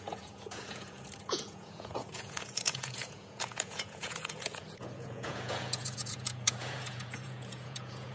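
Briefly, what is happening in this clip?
Scattered small metal clicks and clinks of a hand tool working a fender bolt and washer.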